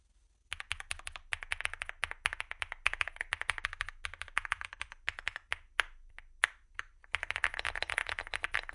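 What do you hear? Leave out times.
Typing on a Leobog Hi75 mechanical keyboard with KeyGeek x MZ Y3 linear switches and XDA-profile PBT keycaps, a sound its owner calls creamy and smooth.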